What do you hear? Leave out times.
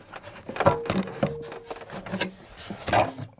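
A plastic engine cover and rubber air intake duct being handled and pulled up against their rubber grommets. Plastic and rubber rub, rustle and knock.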